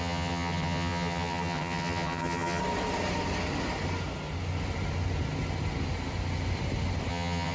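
Train passing close alongside at a crossing loop, its wheels and cars rushing by until it clears about three and a half seconds in. A diesel railcar engine hums steadily underneath.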